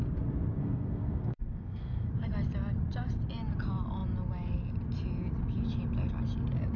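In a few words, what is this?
car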